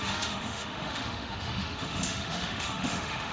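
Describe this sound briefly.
A train moving along the platform, with a steady rumble of wheels on rail.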